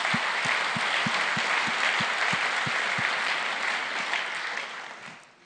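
Audience applauding, with a steady beat of low knocks about three a second through the first half, then fading out near the end.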